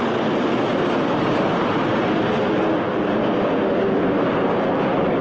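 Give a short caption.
Aermacchi MB-339 jet trainers of the aerobatic formation flying over, their jet engines making a loud, steady rushing noise.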